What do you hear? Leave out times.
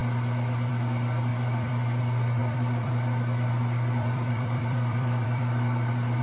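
Small benchtop metal lathe running with its spindle turning, a steady, loud motor hum with a strong low tone, while it takes a light skim cut on round stock.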